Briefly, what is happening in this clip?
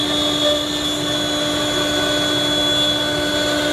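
Four-head CNC router milling a wood panel.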